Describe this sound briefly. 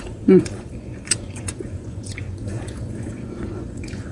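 People chewing pizza close to the microphone.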